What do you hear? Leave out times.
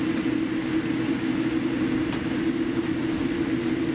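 Steady cabin noise inside a Boeing 787 Dreamliner taxiing on the ground: its engines turning at low taxi power under a broad rush of air, with a steady low drone.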